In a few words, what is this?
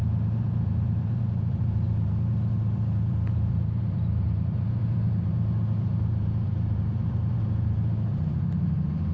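boat engine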